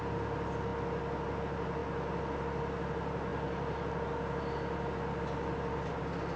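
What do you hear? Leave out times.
Cabin sound of a 1997 Neoplan AN440 CNG transit bus under way: a steady engine and drivetrain hum with a constant whine.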